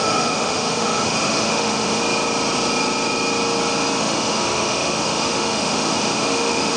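Steady mechanical drone of a running motor, holding one constant pitch.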